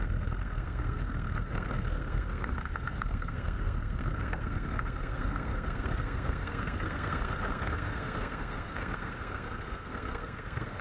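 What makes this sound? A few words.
motorcycle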